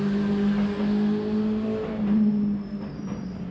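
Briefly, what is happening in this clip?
Enoden electric train running on the rails, a loud rumble with clicks.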